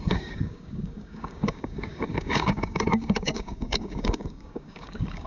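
Water splashing and sloshing as a landing net and hands move through shallow river water to release a chub, with many irregular sharp splashes and knocks.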